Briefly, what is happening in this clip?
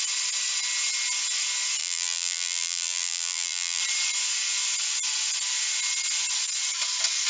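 Milling machine with a face mill cutting a metal block: a steady, high-pitched machining noise with ringing tones.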